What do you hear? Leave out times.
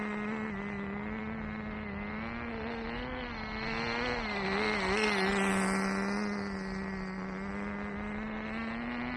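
Nitro RC car's small two-stroke glow engine running at part throttle during break-in, with a steady buzz.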